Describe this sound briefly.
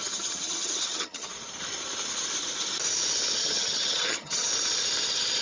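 A turning tool scraping and cutting into spinning wood on a lathe: a steady hissing scrape that breaks off briefly many times as the tool is lifted or shifted.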